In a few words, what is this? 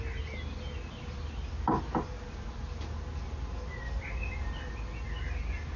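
knock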